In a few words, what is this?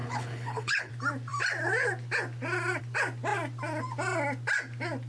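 puppy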